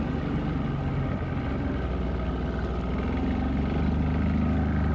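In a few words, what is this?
outboard motor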